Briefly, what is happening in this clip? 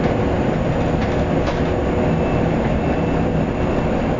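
Cabin noise inside a KAMAZ-6282 electric bus driving at speed.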